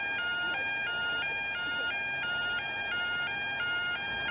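Yodalarm YO5 level crossing alarm sounding: a loud two-tone warble that alternates between two pitches about three times a second, warning that the crossing is activated for an approaching train.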